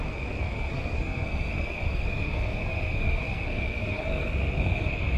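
A train running over the steel-girder elevated railway overhead: a steady, loud low rumble with a steady high-pitched tone above it.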